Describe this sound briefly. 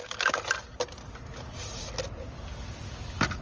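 Freshly made ice cubes from a portable fridge's built-in ice maker clattering and rattling against a plastic container in repeated bursts of clicks, over a low steady hum.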